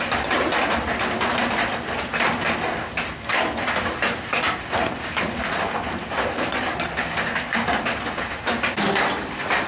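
Wooden spatula stirring a wet chopped-vegetable mixture in a glass bowl: a run of irregular clicks, knocks and squishes as it turns the food and strikes the glass.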